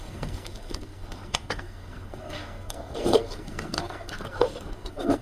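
Close-up eating sounds of marrow being sucked and slurped from the end of a large braised bone, with wet lip smacks and a few sharp clicks; the loudest slurps come about three and five seconds in.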